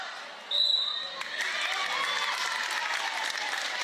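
A referee's whistle gives one short, high, steady blast about a second in, then the gym crowd cheers and shouts.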